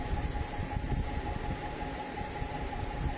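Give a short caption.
Steady mechanical hum.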